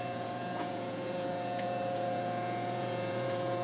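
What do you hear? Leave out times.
Rockford hydraulic machine tool running: its 20-horsepower three-phase motor and hydraulic pump give a steady hum with several constant tones, with a few faint clicks.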